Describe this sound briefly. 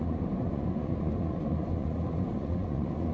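Kubota DC-105X combine harvester running steadily as it harvests rice, its engine and threshing machinery making a continuous drone with a faint high whine.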